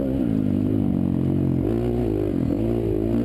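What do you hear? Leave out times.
Motocross dirt bike engine heard up close from the rider's position, revving up and dropping back over and over as the throttle is worked and gears are shifted around the track.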